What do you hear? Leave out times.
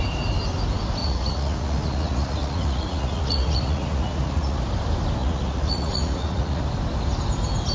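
Outdoor ambience of a steady low rumble with birds chirping and twittering on and off.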